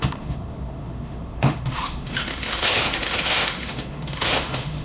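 Trading cards being handled: a couple of sharp taps as cards are set down on a glass counter, the sharpest about one and a half seconds in, then a run of soft rustles and swishes as cards are slid one past another in the hand.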